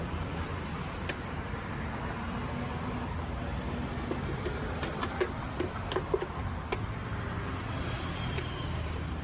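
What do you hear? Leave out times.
Road traffic noise, a steady low rumble of passing cars that swells gently a few times. Over it come a few sharp clicks and knocks as the blender jar and spoon are handled while the smoothie is poured out.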